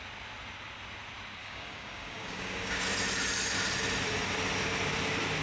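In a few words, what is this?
machine noise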